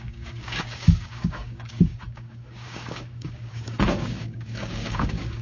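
Split firewood logs knocking and scraping as they are set by hand into the firebox of a Woodmaster 4400 outdoor wood boiler, with a steady low hum underneath.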